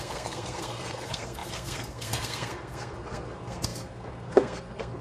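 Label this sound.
water tap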